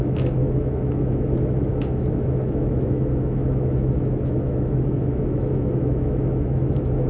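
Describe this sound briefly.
British Rail Class 158 Sprinter diesel multiple unit running at speed, heard from inside the carriage: a steady drone and rumble.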